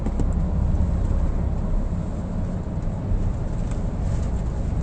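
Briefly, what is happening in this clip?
Steady low rumble of a coach's engine and tyres, heard inside the cabin while cruising on a motorway.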